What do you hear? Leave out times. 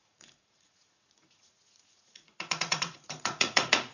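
Hand tools working on the metal parts of pneumatic pruning shears: wrench and socket tool clicking and clinking as bolts and screws are tightened.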